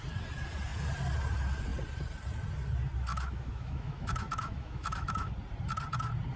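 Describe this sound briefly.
A race motorcycle and a small group of road cyclists pass along a town street, over a steady low rumble.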